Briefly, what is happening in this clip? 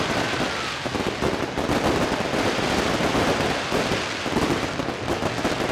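Aerial fireworks display in a dense, continuous volley.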